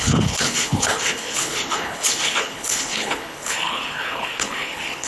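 Kitchen knife chopping spring onion on a wooden cutting board: a few heavy thumps at the start, then scattered light taps as the chopping trails off.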